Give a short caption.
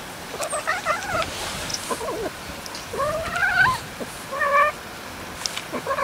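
Black-and-white kitten giving a series of short, odd, wavering mews and cries while eating, set off by being stroked.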